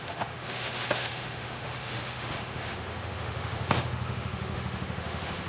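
Sneakers and tissue paper handled in a cardboard shoebox: rustling and soft knocks, with one sharp knock a little past three and a half seconds in. A steady low motor hum runs underneath.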